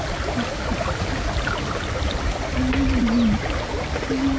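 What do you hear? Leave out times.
Steady rushing hiss of a forest stream, with faint, low voices on and off.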